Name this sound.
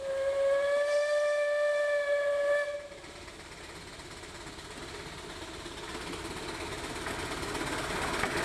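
steam train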